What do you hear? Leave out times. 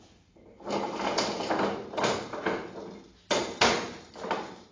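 Spanner and clamp hardware on an Amiad Sigma Pro filter's lid being worked loose.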